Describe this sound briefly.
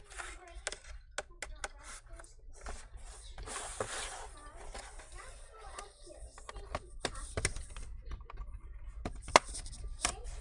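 Plastic bottom cover of an HP 17t-cn000 laptop being pried loose around its edge with a thin metal pry tool.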